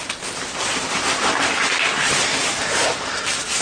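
Soft, irregular rustling of a fabric rucksack pocket being handled: cutlery tucked away and a fabric wallet drawn out.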